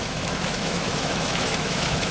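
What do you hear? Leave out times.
Heavy wind-driven thunderstorm rain beating steadily on a car's roof and windows, heard from inside the car as a dense, even hiss.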